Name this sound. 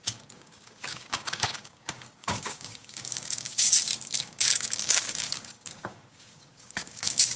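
pack wrapper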